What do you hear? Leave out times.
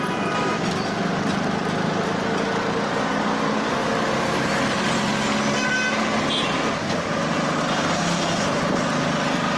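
Auto-rickshaw engine running as it drives through city traffic, heard from inside its open-sided cabin, with traffic noise around it. Other vehicles' horns toot several times.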